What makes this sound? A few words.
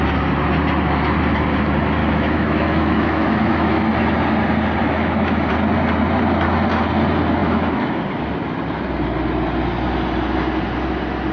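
dump truck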